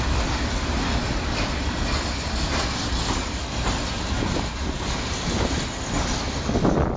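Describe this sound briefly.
Freight cars of a CSX train rolling past: a steady rumble of steel wheels on rail, with two spells of wheel clicks over rail joints. Wind buffets the microphone, adding a low rumble throughout.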